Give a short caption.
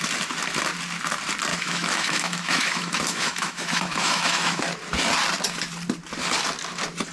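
Plastic bag of CaribSea Arag-Alive live sand crinkling and rustling as it is handled and its corner is cut off with scissors.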